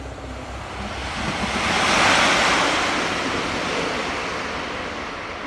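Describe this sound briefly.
An EF66 electric locomotive hauling an HD300 hybrid shunter passes close by at speed.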